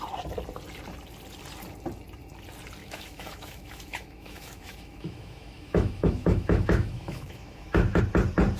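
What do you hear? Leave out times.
Thick, sticky cheese-sauced fettuccine being stirred in a nonstick pan with a spoon: soft wet squelching and slapping of noodles and sauce.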